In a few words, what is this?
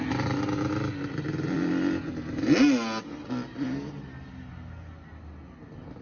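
ATV engine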